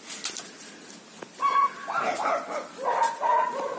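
A dog whining in a string of short, high-pitched cries that start about one and a half seconds in and repeat every half second or so. It is worked up over a cat it is being told to leave alone.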